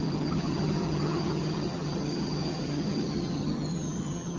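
Several Canadair CT-114 Tutor jets' J85 turbojets running on the ramp: a low rumble with a high, steady whine. About three seconds in the whine starts falling in pitch as the engines are shut down and spool down.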